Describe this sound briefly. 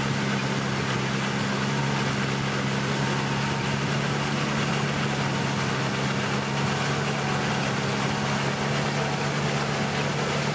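Feucht OB Future II fallen-fruit harvester running at a steady hum as it drives along, its rotating pick-up brushes sweeping fallen apples and leaves into the machine.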